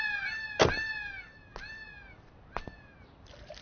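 An animal calling: a run of short, high, arched cries, each about half a second, crowding together at first and then spacing out, with a few sharp clicks among them, the loudest about half a second in.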